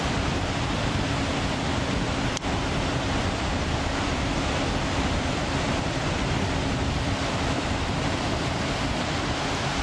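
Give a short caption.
Steady, loud rush of sea surf breaking and washing up a sandy beach, with a faint steady low hum underneath.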